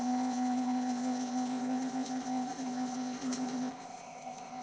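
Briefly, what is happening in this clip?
Burt wood lathe running with a steady motor hum, while a hand drill with a cutting bit bores into the neck of the spinning wooden vase.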